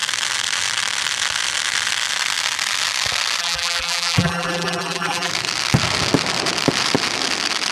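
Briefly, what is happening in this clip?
Consumer fireworks.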